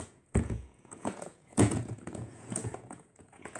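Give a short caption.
Plastic slime tubs and containers being picked up, shuffled around and set down.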